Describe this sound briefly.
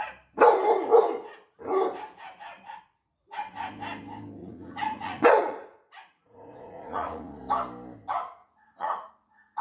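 Six-month-old pit bull barking in quick volleys of several barks separated by short pauses.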